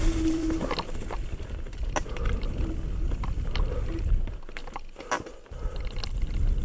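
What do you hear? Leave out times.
Mountain bike descending a rough, rocky trail: steady wind rumble on the helmet camera with frequent sharp clicks and knocks as the bike rattles over stones and roots.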